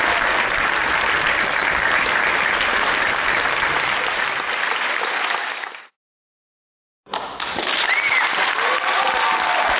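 Crowd applause: dense clapping with cheering voices. It fades out about six seconds in, and after a second of silence a new burst of crowd clapping and cheering starts, with shouts that rise and fall in pitch.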